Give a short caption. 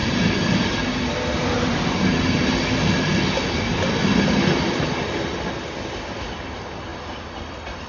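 Electric LNER InterCity 225 train's Mark 4 coaches passing at speed: wheels rumbling on the rails.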